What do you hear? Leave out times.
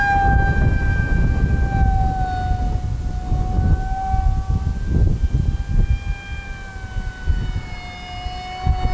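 Electric motor of a radio-controlled MiG-35 model jet in flight, a steady whine with overtones.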